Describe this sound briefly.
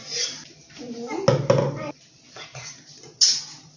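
Metal spoon and ladle clinking and scraping against a steel blender jar and pan as the last of the purée is scraped out: a string of sharp clinks and scrapes, some close together.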